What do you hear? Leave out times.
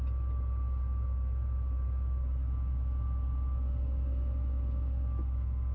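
Fendt 936 tractor running steadily under load as it pulls a seed drill across the field: an even, deep engine drone with a faint steady whine above it.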